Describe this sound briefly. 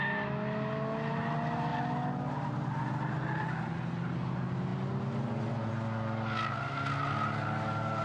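Nissan S15 Silvia's SR20 four-cylinder engine being driven hard, its revs climbing and dropping repeatedly through acceleration, shifts and braking, with tyres squealing in stretches through the corners.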